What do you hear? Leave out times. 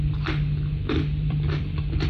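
Close-up eating sounds of fried salted fish dipped in sambal.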